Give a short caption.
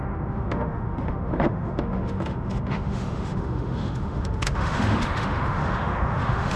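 Water rushing and sloshing along a sprint canoe's hull, with irregular splashes from the paddle strokes and wind buffeting the microphone.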